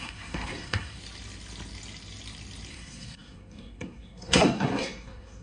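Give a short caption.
Tap water running and splashing into a colander of sweet potatoes in the sink, with a few light knocks as the colander is set down and handled.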